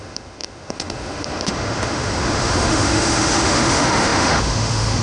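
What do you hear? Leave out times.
Steady harbour background noise.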